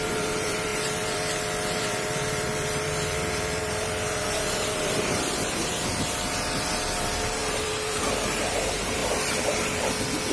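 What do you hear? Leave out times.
High-pressure washer running: its pump motor hums at one steady pitch while the water jet hisses against the car's wheels and bodywork.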